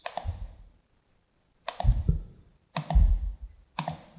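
Computer mouse button clicking four times, each click a quick press-and-release pair with a dull knock beneath, as line points are placed in a CAD drawing.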